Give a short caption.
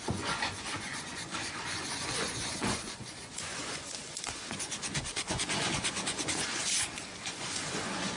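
Pencil scratching and rubbing on paper in short, quick strokes as a face sketch is drawn and shaded, with a few taps among them.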